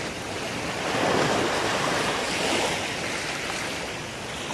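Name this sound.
waves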